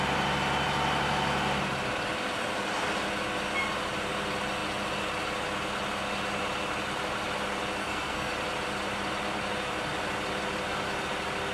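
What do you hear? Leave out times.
Diesel engine of a Mercedes-Benz fire engine idling steadily.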